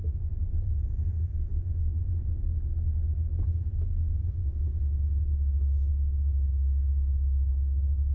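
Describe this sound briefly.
Off-road vehicle climbing a rough dirt track at low speed.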